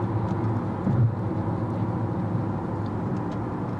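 Steady low hum of a moving car's engine and road noise, heard from inside the cabin.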